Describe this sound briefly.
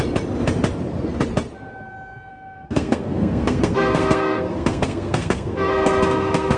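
Train horn blowing in repeated long blasts over a fast clatter of wheels on rail joints.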